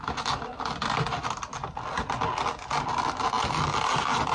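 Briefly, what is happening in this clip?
Crinkling and rustling of the plastic and cardboard packaging of a Funko Pop figure being handled, a dense, irregular run of small clicks and crackles.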